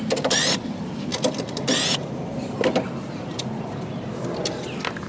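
Two brief whirs of a small cordless impact driver spinning out grille fasteners, about half a second in and again about one and a half seconds in, with scattered clicks and taps of tools and plastic trim.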